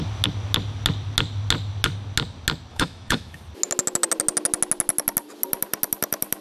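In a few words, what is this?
reciprocating saw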